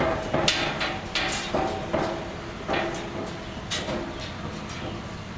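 Footsteps clanking on a steel fire-escape stair as someone climbs: irregular knocks about two a second, each with a short metallic ring.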